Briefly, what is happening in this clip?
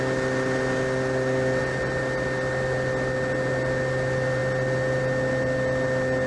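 The RC plane's electric brushless motor and propeller running at a steady cruise throttle: a steady multi-tone hum.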